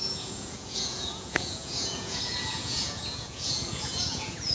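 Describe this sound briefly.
Outdoor ambience around an open hive: birds chirping here and there over a steady low hum of honeybees, with a few faint clicks.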